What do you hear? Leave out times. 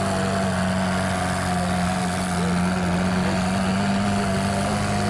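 Compact diesel pulling tractor's engine running hard under load as it drags a weight-transfer sled down the track.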